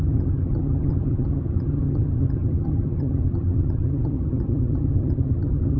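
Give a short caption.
Car driving at speed on a highway: a steady low rumble of tyre, road and engine noise.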